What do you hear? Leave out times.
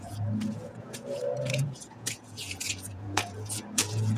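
Tarot cards being handled and shuffled: a run of short, crisp, irregular clicks and snaps, over a low steady hum.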